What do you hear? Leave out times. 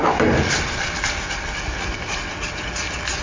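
A spoon stirring chopped fresh tomatoes and basil in a small stainless steel saucepan over the heat, with a faint sizzle and small scraping ticks.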